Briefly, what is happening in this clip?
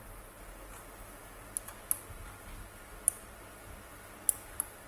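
Sharp, isolated clicks of a computer mouse and keyboard, about eight at irregular intervals, over a faint steady low hum.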